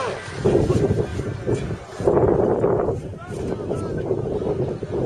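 Wind buffeting the microphone with an uneven low rumble, over spectators' voices and short calls around the arena.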